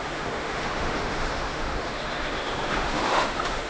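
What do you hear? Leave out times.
Steady rush of flowing water.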